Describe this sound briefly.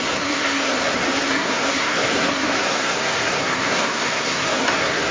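Ginger washing and peeling machine running: its steel spiral auger turns the ginger over brush rollers under water sprays, a steady motor hum under an even hiss of spraying water.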